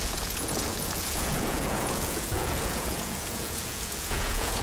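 Heavy rain pouring in a thunderstorm, with thunder rumbling and a sudden loud low crack of thunder about four seconds in.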